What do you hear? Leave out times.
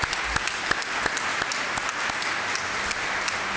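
Audience applauding steadily, with close individual claps standing out among the dense clapping of the crowd.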